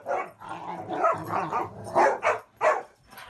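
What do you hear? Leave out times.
Dogs barking in play: rapid runs of short, high-pitched barks and yips, including a Rottweiler's high-toned play bark rather than a deep guarding bark.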